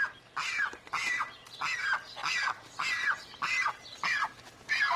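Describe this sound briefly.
Domestic geese honking.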